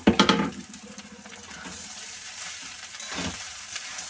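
Spatula scraping against a steel kadai while stirring flattened rice (poha) and vegetables frying in oil, over a steady sizzle. A quick run of loud scraping strokes comes just after the start, and another stroke about three and a half seconds in.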